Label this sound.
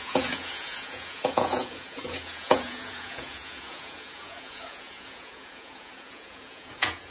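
frying food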